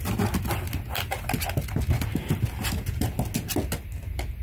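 Irregular light clicks and taps, a ferret's feet and claws moving over the vinyl of an inflatable pool.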